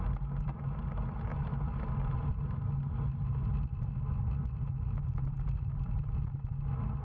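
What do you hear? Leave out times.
Steady wind noise buffeting a handlebar-mounted camera's microphone, with tyre rumble on tarmac, as a road bike rolls along at speed. A few faint sharp ticks come through it.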